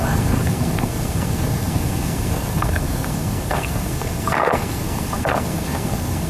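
Small splashes and water sloshing as hands work at a floating keep net and bucket, with two short louder splashes about four and a half and five and a half seconds in.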